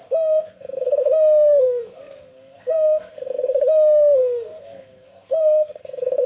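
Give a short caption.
White (albino) Barbary dove cooing over and over.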